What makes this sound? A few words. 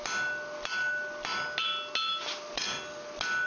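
hammer on anvil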